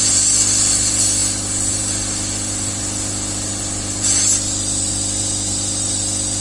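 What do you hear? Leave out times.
Hot air rework station blowing air from its wand: a steady hiss over a constant low hum.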